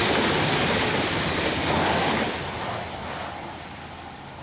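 V/Line VLocity diesel multiple unit passing close at speed, its wheels and carriages making a loud rushing rumble. The noise drops off sharply about two and a half seconds in as the train draws away, then keeps fading.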